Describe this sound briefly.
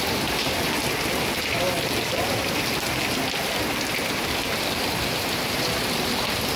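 Heavy rain pouring onto a wet, puddled paved street: a steady hiss, thick with the patter of drops splashing into standing water.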